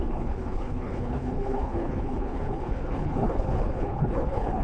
Ride the London Tube from Bethnal Green to Paddington. - London, UK
A real-time journey on the London Underground from the East End at Bethnal Green to the main line Terminus at Paddington. Recorded with a Sound Devices Mix Pre 3 and 2 Beyer lavaliers.